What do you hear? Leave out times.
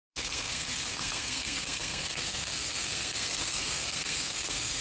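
Steak, sliced onions and mushrooms sizzling on a hot enamelled cast-iron grill pan.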